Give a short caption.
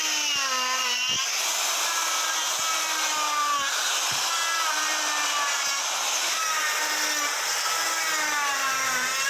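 Handheld electric router cutting wood: the motor's whine keeps sagging in pitch and recovering as the bit bites into the wood, with a few sharp knocks along the way.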